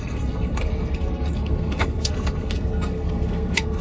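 Steady low hum inside a car's cabin with a faint steady tone, broken by a few short clicks and crunches from people eating fried chicken.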